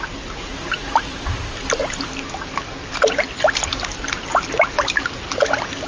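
Raindrops falling into a shallow pool of water: scattered, irregular plinks and drips.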